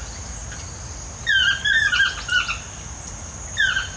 Soundscapes > Nature
Toucans calling
Two toucans are calling in La Fortuna, Costa Rica. Recorded with an iPhone 12 Pro.
birds, toucan, toucans